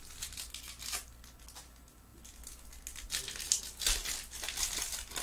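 Foil wrapper of a Topps Pristine trading-card pack crinkling and tearing as it is opened by hand: sparse crackles at first, then denser crinkling in the second half.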